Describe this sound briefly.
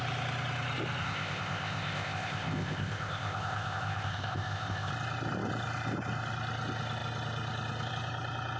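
John Deere tractor's diesel engine running steadily under heavy load as it pulls a brick-laden trolley stuck in sand.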